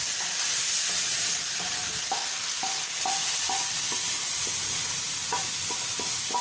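Tadka of hot oil and fried masala poured into a pot of beef haleem, sizzling with a steady loud hiss and scattered small pops and clicks.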